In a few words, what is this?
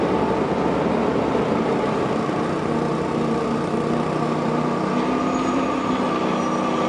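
laser screed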